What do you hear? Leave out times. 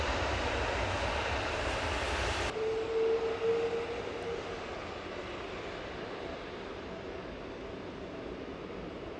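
Airbus Beluga XL's Rolls-Royce Trent 700 turbofans after touchdown on a wet runway.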